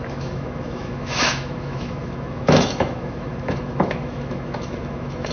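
A tubular front bumper knocking and scraping against the snowmobile's front plastics and frame as it is wiggled free: a soft scrape, one sharp clank about two and a half seconds in, then a few lighter metallic clicks.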